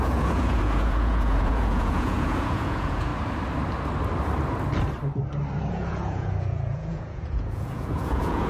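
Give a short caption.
Road traffic on a residential street.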